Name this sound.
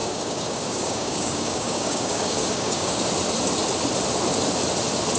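rain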